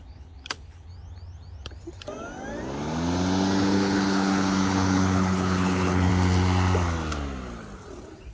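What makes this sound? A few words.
electric lawn mower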